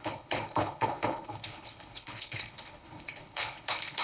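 Fork mashing a ripe banana on a plate: quick, irregular taps of the fork against the plate, about three to four a second.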